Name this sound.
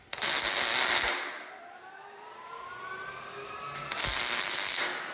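MIG welder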